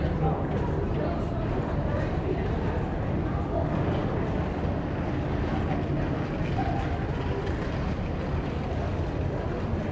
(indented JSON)
{
  "title": "Podwale Grodzkie, Gdańsk, Polska - Underpass Near Train Station",
  "date": "2022-07-06 10:40:00",
  "description": "Underpass near train station. Recorded with Sound Devices MixPre-6 II and Audio Technica BP 4025 inside Rycote BBG.",
  "latitude": "54.36",
  "longitude": "18.65",
  "altitude": "3",
  "timezone": "Europe/Warsaw"
}